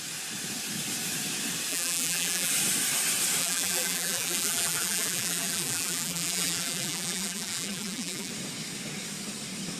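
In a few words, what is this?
steam train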